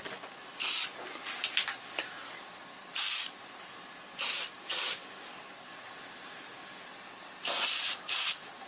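Airbrush spraying paint in about eight short hissing bursts, each under half a second, with a few faint clicks between them.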